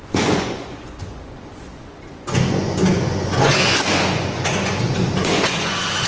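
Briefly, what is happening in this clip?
A sharp knock.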